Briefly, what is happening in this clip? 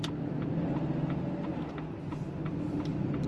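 Volvo FH 540 lorry's engine running on the road, heard from inside the cab: a steady drone whose pitch rises and eases off several times. Faint regular ticking and a few sharp clicks run through it.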